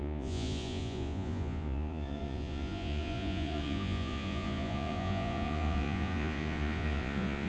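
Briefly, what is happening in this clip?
Paris Métro MP89 rubber-tyred train pulling out of the station and accelerating, its traction motors whining in rising tones.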